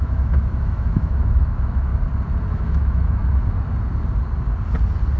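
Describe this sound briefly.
Steady low rumble of a car driving on a freeway, heard from inside its cabin.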